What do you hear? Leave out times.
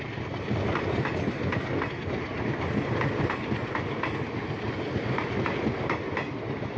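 Passenger train passing close by: a steady, loud rumble of the coaches with the repeated clickety-clack of wheels over rail joints.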